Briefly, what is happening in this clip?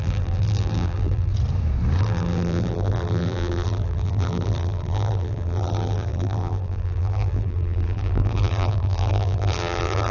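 Mud truck's engine revving hard as it runs through a mud pit.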